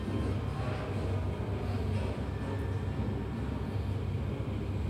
inside the museum at the exhibition nam june paik award - here sound of a videoinstallation showing parallel different work situations
soundmap d - social ambiences, art spaces and topographic field recordings
Düsseldorf, Germany, January 2011